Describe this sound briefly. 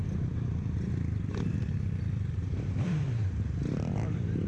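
Motorcycle engine running steadily on the move.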